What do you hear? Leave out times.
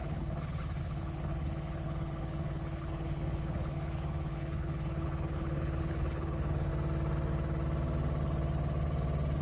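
Truck diesel engine running steadily at a constant speed, powering the loader crane's hydraulics.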